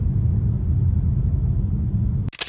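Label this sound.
vehicle interior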